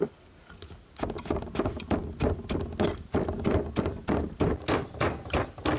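Wooden pestle pounding chili, sugar and seasoning into a paste in a large wooden mortar: a few light knocks, then from about a second and a half in a steady run of dull strikes, about three a second.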